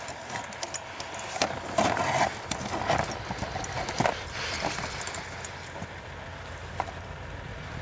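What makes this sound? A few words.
freight train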